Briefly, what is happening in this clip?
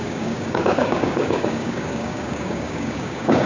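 Fireworks going off.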